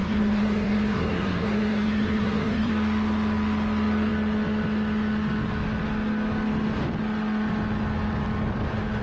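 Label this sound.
paramotor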